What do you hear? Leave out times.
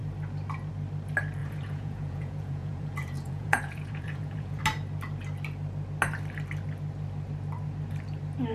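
A metal ladle clinking against a stainless-steel pot and glass jars, about nine short sharp clinks spread through, with liquid pouring as vinegar brine is ladled over sliced young ginger in the jars. A steady low hum runs underneath.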